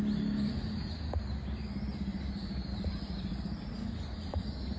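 Outdoor ambience: a steady low rumble like distant traffic, with faint high bird chirps and a few sharp taps, the loudest about one and a half seconds in.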